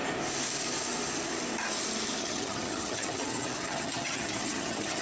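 Cream sauce with sautéed vegetables sizzling in a hot pan, with several short clinks of kitchenware.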